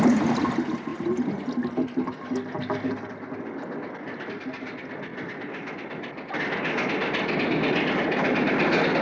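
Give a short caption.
Steam locomotive hauling passenger cars, a loud steady rush of steam and rolling wheels on the rails.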